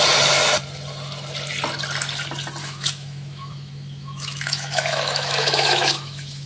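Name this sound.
pouring water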